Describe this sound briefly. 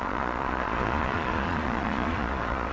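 A car driving on city streets.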